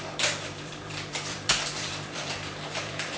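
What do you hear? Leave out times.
Small plastic pieces of a COVID-19 rapid self-test kit (swab, extraction tube, test cassette) being picked up and set down on a tabletop: irregular light clicks and taps.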